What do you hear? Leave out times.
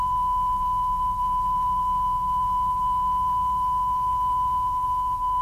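Steady 1 kHz test tone, a single unwavering beep, with a faint low hum beneath it.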